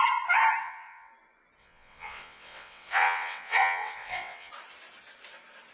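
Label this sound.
dog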